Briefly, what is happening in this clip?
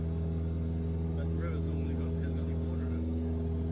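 Piston engine and propeller of a high-wing single-engine light aircraft droning steadily in cruise, heard from inside the cabin.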